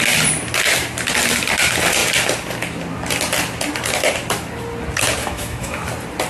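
Plastic packaging of a mochi box being unwrapped: the film wrapper crinkles and the plastic tray clicks as a mochi is lifted out. Irregular crackles and clicks, busiest in the first two or three seconds, then sparser.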